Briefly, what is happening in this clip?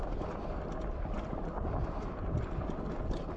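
Wind buffeting a handlebar-mounted microphone on a moving e-bike, with the bike knocking and rattling over a rough, stony dirt trail.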